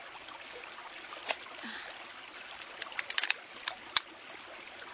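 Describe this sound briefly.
Shallow stream water running steadily, with scattered sharp clicks of a knife and shell being handled.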